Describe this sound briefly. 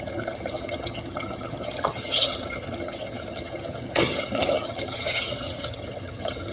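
Kitchen work sounds: utensils clinking and knocking against pots and dishes, with water running in a few short spells.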